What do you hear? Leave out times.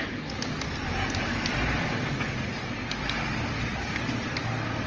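MAN TGM 18.290 recycling truck's six-cylinder diesel engine running steadily as the truck drives off at low speed through a turn.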